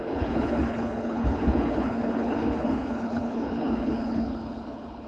Soundscapes > Urban
ratikka14 copy
traffic, tram, vehicle